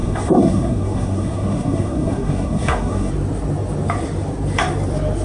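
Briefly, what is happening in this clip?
Wooden rolling pin rolling out dough on a floured granite countertop.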